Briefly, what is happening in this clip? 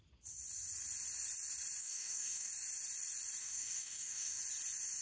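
Air hissing out of a mountain bike's rear tyre valve as the tyre is let down.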